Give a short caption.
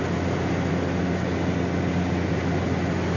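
The GE H80 turboprop engine and propeller of a DHC-3 Turbine Otter seaplane running steadily in flight, heard inside the cockpit as a loud, even drone with a low hum.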